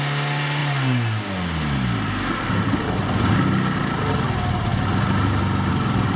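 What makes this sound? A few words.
car engine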